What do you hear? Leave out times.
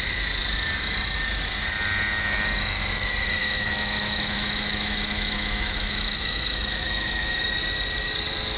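Small radio-controlled model helicopter in flight, its motor and rotors giving a high, steady whine whose pitch drifts up and down.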